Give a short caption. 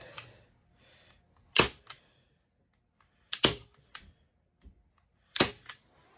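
Manual staple gun driving staples through a beaver pelt into a plywood board.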